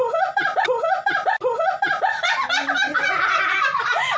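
A woman laughing hard and high-pitched, in quick repeated bursts about three times a second.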